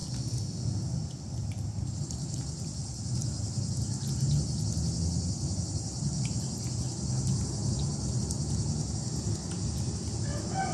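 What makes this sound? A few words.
rooster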